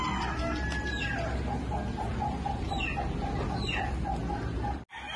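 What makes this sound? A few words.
rooster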